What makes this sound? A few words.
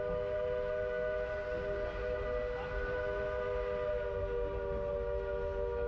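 steam whistle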